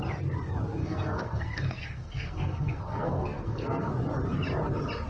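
Small birds chirping, with many short chirps one after another, over a faint low rumble.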